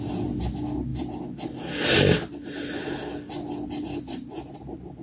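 Wheezy breathing close to the microphone, with one louder sniff or breath about one and a half seconds in, over faint scratching of a colored pencil on paper.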